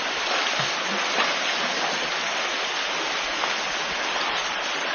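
Shallow river running over stones: a steady rush of water.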